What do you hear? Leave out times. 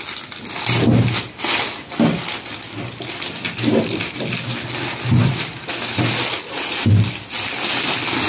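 A plastic bag crinkling and rustling as it is pulled off a studio monitor speaker, with a few dull knocks of the speaker cabinet handled on the table.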